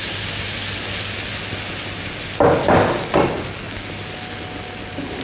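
Syrup ladled over a hot baked nevzine tray, sizzling steadily as it soaks into the hot crust. A few short knocks around two and a half seconds in, from the metal-handled ladle against the pot or tray.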